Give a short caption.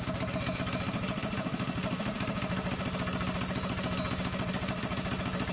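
Small single-cylinder go-kart engine with a 308 drag-racing cam, running steadily through an open header pipe.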